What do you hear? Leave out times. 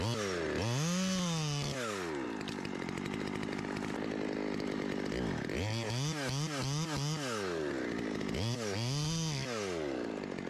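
Top-handle chainsaw cutting alder limbs.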